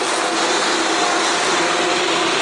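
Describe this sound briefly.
Shark Stratos AZ3002 upright vacuum cleaner running steadily with its floor switch set for thick carpet, a constant motor whir with a hum, as its DuoClean brush head is pushed over carpet.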